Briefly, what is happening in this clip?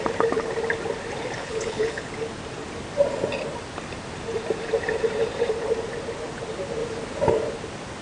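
Muffled underwater sound in a pool, heard through an underwater camera housing: uneven bubbling and gurgling with scattered small clicks.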